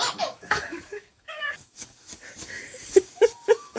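Baby laughing in short, wavering bursts, then a quick regular run of short soft pulses, about four a second.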